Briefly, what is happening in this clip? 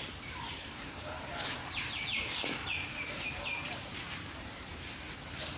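Steady high-pitched drone of insects.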